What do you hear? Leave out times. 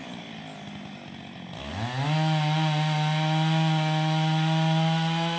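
Stihl MS 661 two-stroke chainsaw with a 36-inch bar cutting into a thick tree trunk at high revs.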